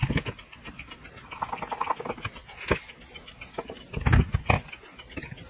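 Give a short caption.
Scattered light clicks and knocks from fitting a cabinet door onto concealed European cup hinges: metal hinge parts snapping and tapping together, with a screwdriver against the hardware.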